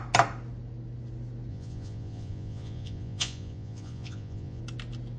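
A raw egg is knocked against the rim of a dish, giving two sharp cracking knocks right at the start. A single sharp click follows about three and a half seconds in, with faint ticks near the end, over a steady low hum.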